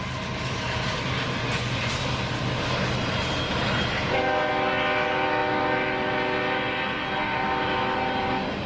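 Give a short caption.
Union Pacific diesel freight locomotives sounding their horn as the train rolls by.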